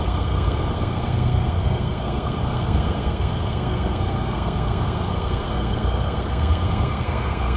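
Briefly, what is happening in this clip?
Steady low rumble of a car engine heard from inside the car.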